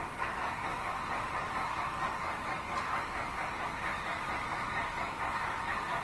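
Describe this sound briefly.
Model trains running on a layout, a steady even running noise with no single event standing out.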